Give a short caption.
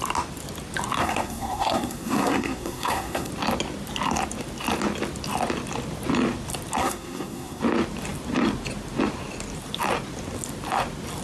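A person biting and chewing a lump of wet chalk close to the microphone.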